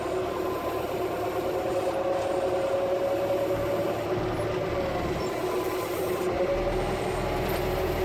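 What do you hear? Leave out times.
John Deere 6320 tractor's diesel engine running while carrying bales, its pitch rising and falling as the revs change, heard from the driver's seat.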